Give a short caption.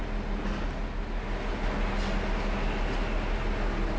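A large engine or machine running steadily, a low even hum.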